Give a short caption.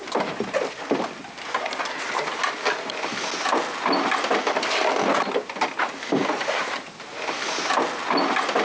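Scattered knocks, clicks and shuffling of people moving about and handling rifles, with no steady sound underneath.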